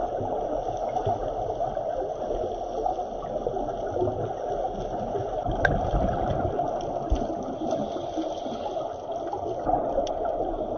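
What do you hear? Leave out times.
Underwater sound of scuba divers breathing through regulators.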